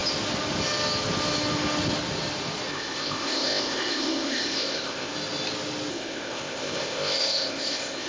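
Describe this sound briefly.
Woodmaster double-end CNC tenoning machine running: its router spindles give a steady whine over a broad mechanical hum. The whine swells and eases a few times.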